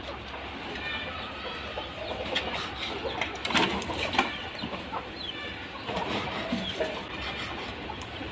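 Chickens clucking in the background while a knife slices cooked pork belly on a wooden chopping board, with a few sharp taps of the blade on the board.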